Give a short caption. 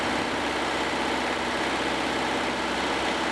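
Hürlimann D70 tractor's diesel engine running steadily while driving along the road.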